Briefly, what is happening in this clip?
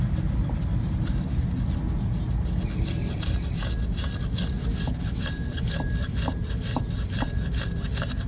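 Gloved hands handling a Chrysler LeBaron turbocharger's housings: metal rubbing and scraping.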